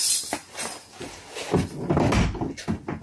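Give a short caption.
Household handling sounds: rustling and a series of short knocks and clunks.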